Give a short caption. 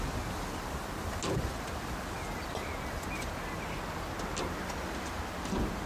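Steady outdoor background rumble with a few faint, scattered knocks.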